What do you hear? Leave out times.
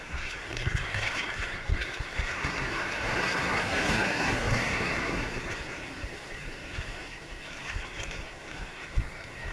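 Small waves washing and sloshing in the shallows, heard from a camera right at the water's surface.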